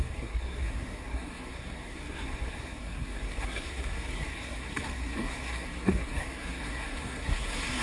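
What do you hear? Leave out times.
Water rushing and splashing around a plastic sit-on-top kayak running shallow river riffles, with occasional knocks.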